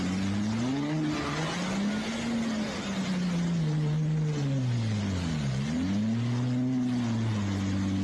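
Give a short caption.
A 4x4's engine revving up and down again and again.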